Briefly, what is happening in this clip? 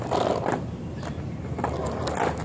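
Caster board knocking and clattering on an asphalt path as it tips over and is stepped off and handled.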